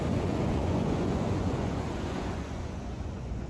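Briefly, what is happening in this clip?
Sea surf breaking over rocks and washing up onto a sandy beach.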